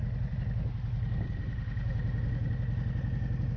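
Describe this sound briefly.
Touring cruiser motorcycle engine running steadily at low speed, heard from the rider's seat as an even, low pulsing, with a thin steady whine above it.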